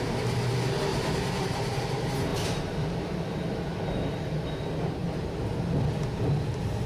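A vintage tram running along its rails, heard from inside the passenger car: a steady rumble of wheels and running gear with a low motor hum, and one sharp click about two and a half seconds in.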